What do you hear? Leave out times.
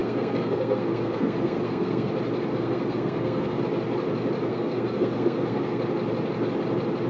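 A steady low mechanical hum, even throughout.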